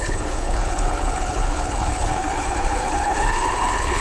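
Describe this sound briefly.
Traxxas X-Maxx RC monster truck driving over a wooden boardwalk, heard through its onboard camera: a steady low rumble from the tyres and drivetrain.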